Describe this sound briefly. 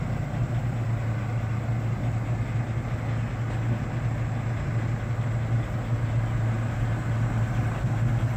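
1949 American LaFrance 700 series fire engine idling steadily, a low even engine note.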